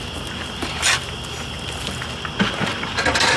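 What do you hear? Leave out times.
Wood chips being scooped and scraped into plastic buckets with a pitchfork and by hand.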